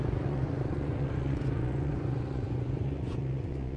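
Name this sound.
vehicle engine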